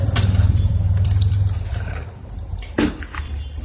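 Cardboard firework boxes handled and set down on a hard floor: a light tap, then a sharp knock about three seconds in, over a low steady hum that fades out after about two seconds.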